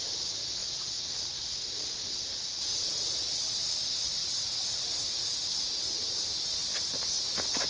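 Cicadas droning steadily in the surrounding trees, a continuous high buzz. Near the end come a few short scuffs of footsteps on the concrete tee pad as the disc golfer starts his run-up.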